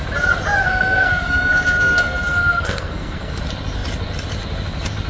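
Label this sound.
rooster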